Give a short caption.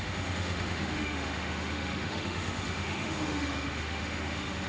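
Massey Ferguson 5245 tractor's three-cylinder diesel engine running steadily at a constant low speed, with a deep, even rumble.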